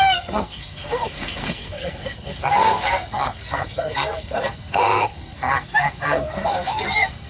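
Domestic geese honking: a run of short, irregular calls from several birds, some overlapping.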